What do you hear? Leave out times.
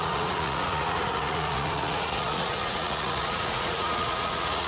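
Massey Ferguson tractor diesel engines running steadily under load as they work the field, with a whine that wavers slightly in pitch.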